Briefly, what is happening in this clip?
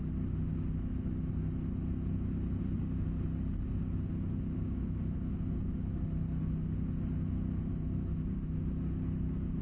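Motorcycle engine running at a steady cruise on a dirt track, holding an even pitch throughout, with a constant rushing noise over it.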